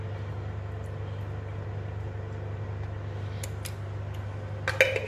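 A steady low hum in the kitchen, with a few faint clicks, then a short clatter of a spoon knocking against the cooking pot near the end.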